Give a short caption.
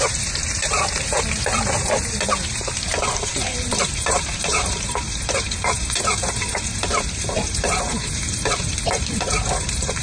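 Onions, mustard seeds and fenugreek frying in oil in a steel bowl for a tadka (tempering), sizzling steadily while a metal spoon stirs and clinks against the bowl. The clinks come thick and fast.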